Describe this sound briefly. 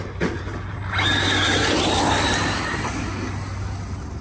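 Arrma Mojave 4S RC short course truck's brushless electric motor whining, rising in pitch as it speeds up and passing by several times.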